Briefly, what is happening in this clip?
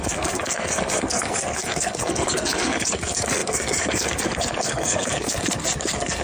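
Goat kids sucking milk from bottle nipples: a rapid, even run of wet sucking smacks.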